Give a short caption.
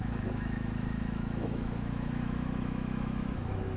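Jawa 42's single-cylinder engine and exhaust pulling as the motorcycle speeds up in town.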